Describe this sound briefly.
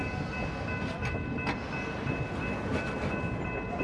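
Excursion train rolling past, with cars clattering over the rails.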